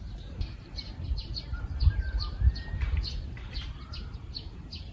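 Small birds chirping repeatedly, short high down-slurred notes several times a second, with a few thin whistled notes mixed in. Under them runs a low rumble, with two soft thumps about two and three seconds in.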